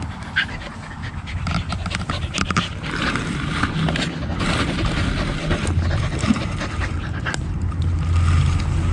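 A dog panting close to the microphone, with scattered sharp cracks and clicks of another dog gnawing on a wooden stick.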